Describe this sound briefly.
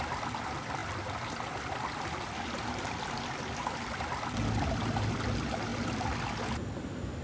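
A small rocky stream trickling and splashing over stones.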